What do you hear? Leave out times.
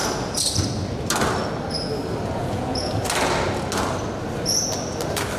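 Squash rally on a glass court: sharp, irregular cracks of the ball off the rackets and walls, with short high squeaks of the players' shoes on the court floor.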